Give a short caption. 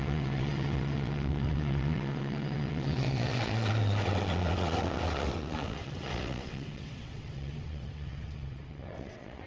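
Four-engine turboprop of a Lockheed C-130 Hercules, the Blue Angels' 'Fat Albert': after a steady low engine hum.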